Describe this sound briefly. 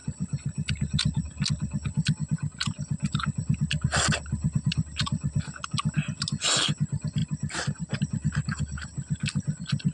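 Motorcycle engine left idling, a fast, even low chugging throughout, with scattered sharp clicks and smacks of someone eating by hand from a leaf plate.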